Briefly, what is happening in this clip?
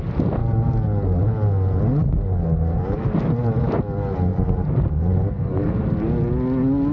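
Motocross bike engine at race pace, its pitch rising and falling over and over as the throttle is opened and closed through the gears, with scattered knocks from the track.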